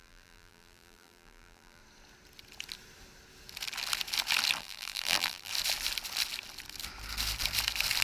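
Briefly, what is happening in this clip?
Engine of the boat towing the inflatable banana boat humming steadily over lapping water.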